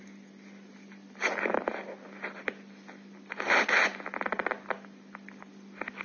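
Scratchy rustling in two short bursts, about one and a half and three and a half seconds in, with scattered sharp clicks between and after them, over a faint steady hum.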